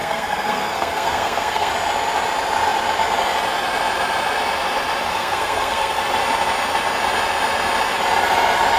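Electric heat gun running steadily, its fan blowing hot air onto heat-shrink tubing over a cable joint to shrink it down.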